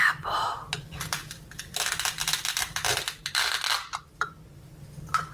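Velcro ripping apart as a toy knife cuts a plastic velcro toy apple into its two halves: a rapid crackling tear lasting about two seconds, followed by a couple of light plastic clicks.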